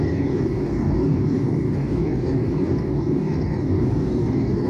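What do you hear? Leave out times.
Jet airliner cabin noise in flight: a loud, steady, even rumble of engines and airflow heard inside the passenger cabin.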